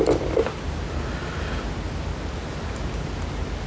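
A few light clicks of small metal lock parts being handled while pinning a lock plug: a quick cluster of clicks in the first half-second, then single faint ticks near the end.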